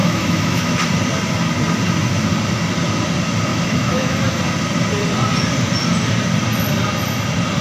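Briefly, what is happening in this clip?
Steady rushing noise of a gas burner heating a large aluminium degh of chicken curry and water toward the boil.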